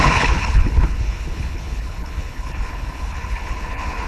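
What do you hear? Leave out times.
Small waves surging up the sand and washing over a camera set at the water's edge.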